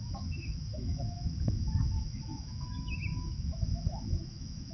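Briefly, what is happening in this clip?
Birds chirping and calling in many short, scattered notes over a heavy low rumble.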